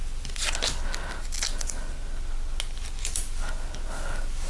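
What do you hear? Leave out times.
Double-sided foam adhesive squares being peeled from their backing strip and pressed onto cardstock pieces: irregular crinkling, rustling and light ticks of paper.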